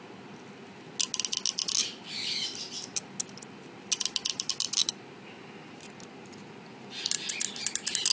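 Fingers strummed down the teeth of a comb, each stroke a quick run of sharp clicks. It is done four times, with pauses between.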